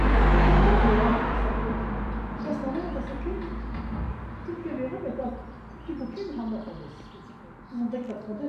Huldange, Luxemburg - Huldange, cemetery, citizen evening talk
Am Friedhof des Ortes. Eine Gruppe von Ortsansässigen unterhält sich während der Grabpflege. Der Klang des lokalen Dialektes, Schritte und Werkzeuge auf dem Kiesweg, Vögelstimmen und vorbeifahrene Fahrzeuge.
At the town's cemetery. A group of local citizen talking while taking care on their plots. The sound of the local dialect, steps and tools on the gravel ground, birds and passing by traffic.
Troisvierges, Luxembourg, 4 August 2012, 19:15